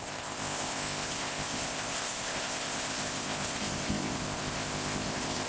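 Heavy rain falling with a steady hiss, fading in at the start, while a Hino Ranger diesel truck drives through flood water, its engine a low rumble under the rain.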